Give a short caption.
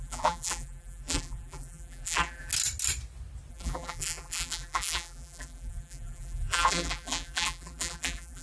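Hand tools clicking and clinking on a small lawnmower engine as its cylinder head bolts are loosened and taken out with a wrench and socket: irregular metallic clicks, with a few sharper knocks.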